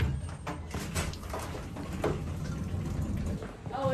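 Elevator car running with a low steady rumble and a few clicks and knocks as its doors slide open; the rumble stops shortly before the end.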